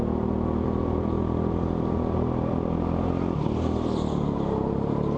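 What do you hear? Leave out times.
Petrol go-kart engine heard from on board, its pitch rising and falling as the kart accelerates out of and slows into corners, with brief high tyre squeals at a few corners.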